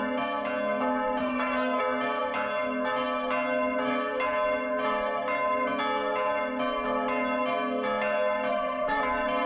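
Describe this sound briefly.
Several church bells swinging and ringing together, recorded close up inside the bell tower.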